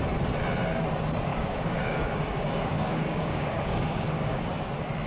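Vehicle engine idling: a steady low hum under a rumbling noise.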